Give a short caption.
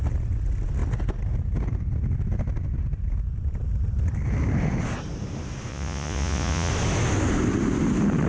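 Loud rushing wind of skydiving freefall buffeting the camera's microphone, swelling and easing several times.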